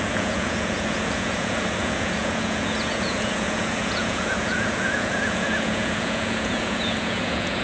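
Steady outdoor background noise with a constant low hum, and a faint wavering chirp about halfway through.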